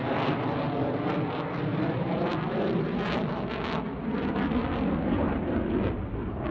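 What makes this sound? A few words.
jet engine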